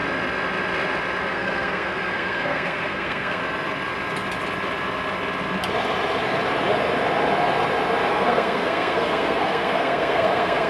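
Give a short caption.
Handheld gas torch on a yellow cylinder, its flame hissing steadily while brazing copper refrigerant pipe on a compressor.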